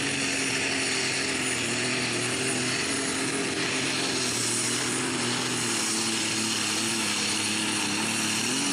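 John Deere super stock pulling tractor under full load pulling the sled: the engine runs at high revs with a loud, steady noise and a high whine over it. The whine falls away near the end as the pull winds down.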